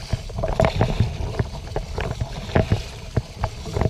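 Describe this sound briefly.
Sea water slapping and splashing against a moving kayak's hull on choppy water.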